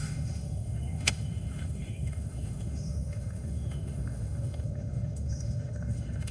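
Fishing reel being worked after a cast: a sharp click about a second in, then faint, fine rapid ticking as the reel is cranked, over a steady low rumble and a thin steady hum.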